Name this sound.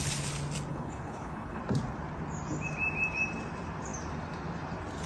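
bird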